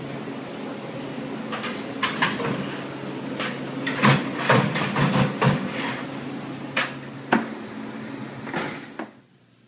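Buckets and food containers knocked and clattered about while meat is being loaded, a run of sharp knocks over a steady machine hum; it all drops away about a second before the end.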